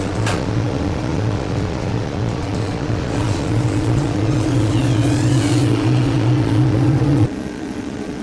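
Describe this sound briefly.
Steady, loud hum of the ventilation inside a sleeper-train toilet cubicle, with a few clicks and a squeak as the door is handled.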